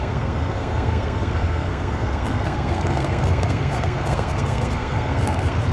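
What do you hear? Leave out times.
Metal pry tool working in a truck steering-wheel hub.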